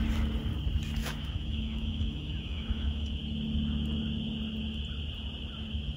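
A faint, steady, high-pitched chorus of calling animals from a marsh, over a low rumble of wind on the microphone.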